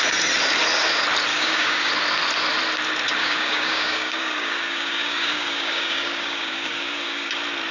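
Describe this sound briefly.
Dirt bike engine running at a steady, low pitch with small rises and falls, under a heavy rush of wind on the camera, with a few sharp ticks.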